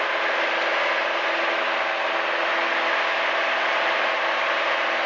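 Single-engine light aircraft's engine and propeller droning steadily, heard inside the cockpit in flight, with several steady tones in the drone.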